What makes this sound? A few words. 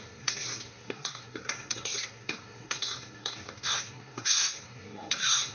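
spoon scraping pot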